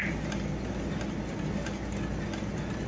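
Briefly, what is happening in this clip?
Wire whisk stirring liquid in a glass mixing bowl, its wires ticking faintly and irregularly against the glass.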